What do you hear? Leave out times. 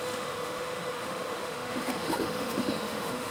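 Ride noise inside a moving Melbourne tram: a steady rumble of wheels on rails with a constant motor hum, and a few sharp clicks and clunks along the way.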